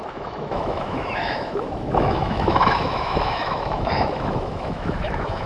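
Wind buffeting the camera microphone over choppy open sea, with water washing around the jet ski; it grows louder about two seconds in.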